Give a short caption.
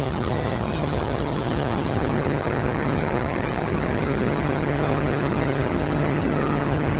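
Ocean surf breaking on the beach, a steady rushing wash, with wind buffeting the microphone.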